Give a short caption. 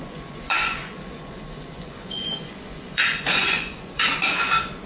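Metal tongs and a small ladle clinking and scraping against stainless steel pans while pasta is served. The clinks are scattered.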